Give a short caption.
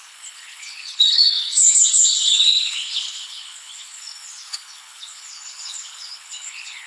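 Songbirds singing.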